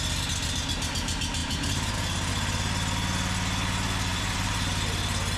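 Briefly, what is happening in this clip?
Freshly swapped Predator 670cc 22 hp V-twin engine on a zero-turn mower idling steadily after being fired up.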